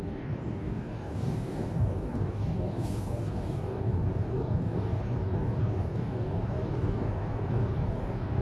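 Road noise of a moving car heard from inside the cabin: a steady low rumble of tyres and engine at cruising speed.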